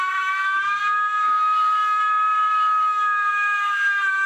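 Zimo sound decoder's steam-whistle sample on a Roco HO BR52 model, a long held whistle blast of several tones together, played through the model's small speaker. The pitch shifts slightly about a second in and again near the end.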